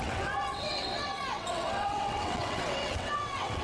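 Basketball game on a hardwood gym floor: sneakers squeaking on the court in short chirps and the ball bouncing, with players' voices in the hall.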